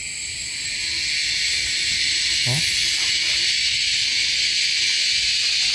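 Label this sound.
insects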